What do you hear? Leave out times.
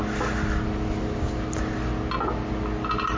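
Small metal clicks and taps as bolts are set into and handled on the Maytag 72 engine's crankcase.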